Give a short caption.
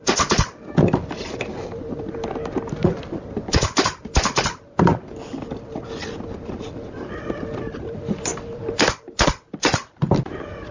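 Pallet-wood basket and thin wooden band handled and fitted by hand: scattered sharp wooden clicks and knocks, often in pairs.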